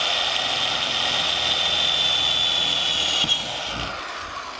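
Corded electric drill running at full speed, its bit drilling a screw hole through a roof vent's metal flange into the van's sheet-metal roof. The whine is steady with a high tone, then eases off about three and a half seconds in and winds down near the end.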